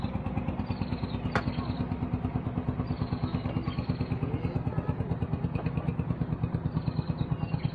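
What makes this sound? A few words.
engine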